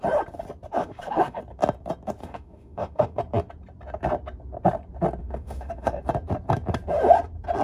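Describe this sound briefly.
Hands rubbing and squeezing filled rubber balloons: a quick run of short rubbing strokes.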